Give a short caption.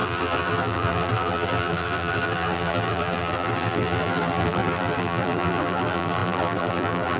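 English Electric Class 50 diesel locomotive's 16-cylinder engine running as it approaches and passes with a train of coaches.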